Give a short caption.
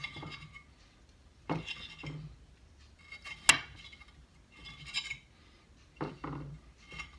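A metal fork clinks and scrapes against a ceramic plate as it cuts into a baked stuffed onion.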